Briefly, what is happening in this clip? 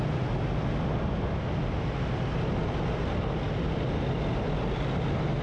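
Motorcycle engine running with road and wind noise while riding.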